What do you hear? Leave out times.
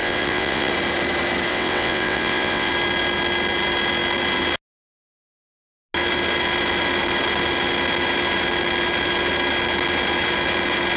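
Steady, loud cabin noise of a UH-60 Black Hawk helicopter in flight.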